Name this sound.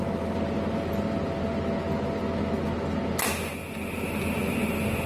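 welding arc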